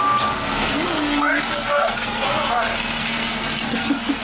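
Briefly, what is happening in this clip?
Bobcat skid-steer loader's engine running with its reversing alarm beeping in runs of even, steady beeps as the machine backs up, starting and stopping several times.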